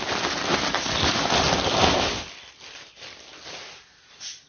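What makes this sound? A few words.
plastic wrap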